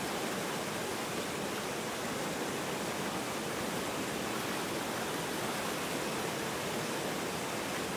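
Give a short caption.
Whitewater rapids rushing steadily over and around boulders, a loud, unbroken wash of river noise.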